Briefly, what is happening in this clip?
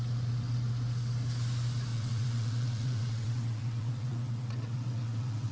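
Pieces of seasoned snapper going into hot oil in a pan and sizzling.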